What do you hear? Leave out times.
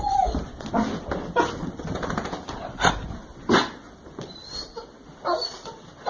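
Small fluffy dog giving a string of short whines and yips.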